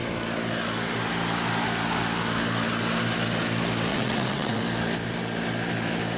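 A 3-ton Trane packaged heat pump from 2000 running in heating mode: a steady hum from its Climatuff reciprocating compressor under the even rush of air from its three-bladed fan.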